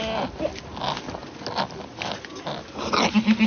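Goats bleating: a bleat about a second long at the start, then soft crackling in dry straw, and a lower, pulsing bleat near the end. A newborn kid is on the straw, just after its birth.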